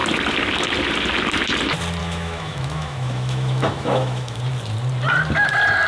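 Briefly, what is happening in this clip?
Water poured from a kettle into glass jars and over metal jar lids and a funnel in a basin.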